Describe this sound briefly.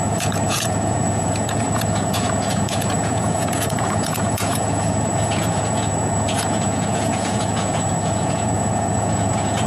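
Hands handling a small plastic PDA, the Agenda VR3.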